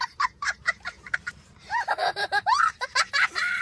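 A young boy laughing hard. Quick bursts of laughter come first, then louder, higher laughs that rise and fall from about halfway.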